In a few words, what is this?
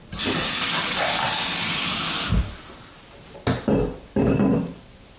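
running water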